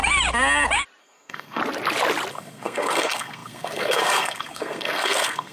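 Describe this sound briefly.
Cows mooing.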